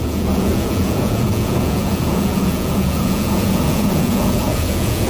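Touchless car wash gantry blasting water over the car, heard from inside the cabin: a loud, steady rush of spray hitting the windshield and roof over a low rumble.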